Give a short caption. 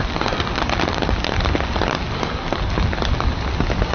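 Steady rain falling on wet paving, with many sharp drops ticking on an umbrella overhead.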